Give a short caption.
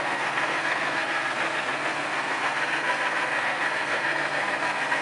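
Stationary engine driving a pellet mill that is pressing ground tree bark into pellets. It runs steadily.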